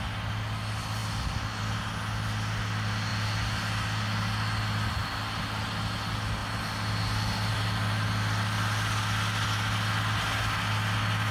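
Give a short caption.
MTZ-1221 tractor's six-cylinder diesel engine running steadily under load while pulling a disc implement through soil, growing louder as the tractor approaches.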